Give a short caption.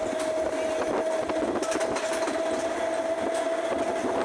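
Toshiba electric multiple-unit train running at speed, heard from inside the car. A steady motor whine rises slowly in pitch over the clatter of the wheels on the rails.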